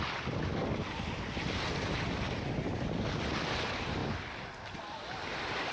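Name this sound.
waves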